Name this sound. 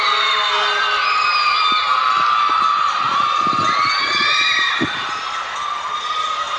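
crowd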